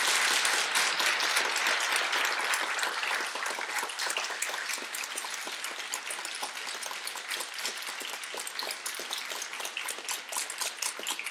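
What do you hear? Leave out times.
Audience applauding at the close of a talk.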